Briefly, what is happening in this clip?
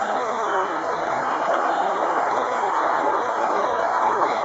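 Boeing 737-500's CFM56-3 jet engines running at taxi power: a steady rushing engine noise that grows slowly louder as the airliner taxis closer.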